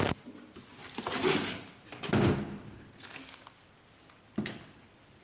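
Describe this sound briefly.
A fabric dust bag rustling and swishing as it is handled around a motorcycle helmet.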